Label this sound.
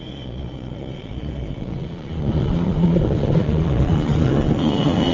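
turboprop aircraft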